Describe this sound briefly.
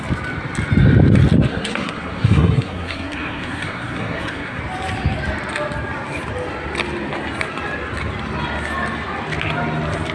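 Indistinct distant voices over the footsteps of someone walking.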